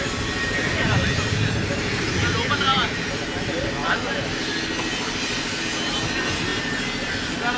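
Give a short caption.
Indistinct distant voices calling across an open field over a steady low machine-like hum.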